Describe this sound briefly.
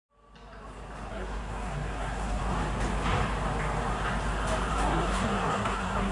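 Railway station platform ambience.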